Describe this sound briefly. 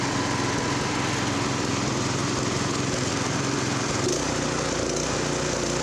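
Single-cylinder Honda GX160-clone four-stroke engine on a rototiller running steadily at high speed, near full throttle at about 3,500 rpm, while its maximum-speed screw is being set.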